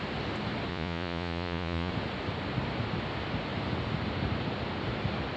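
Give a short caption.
Caspian Sea surf.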